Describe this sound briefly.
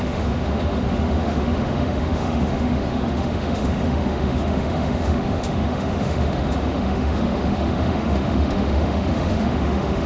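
Steady road and engine noise inside a tour coach cruising on a motorway.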